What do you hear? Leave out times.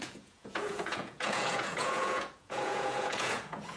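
HP OfficeJet Pro 8139e inkjet printer printing a page.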